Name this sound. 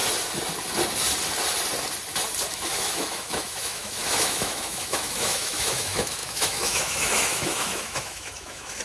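elephant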